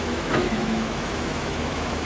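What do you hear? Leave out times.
Excavator engine and hydraulics running steadily as a padfoot compaction wheel works backfill soil in a trench, with three sharp knocks from the attachment and soil.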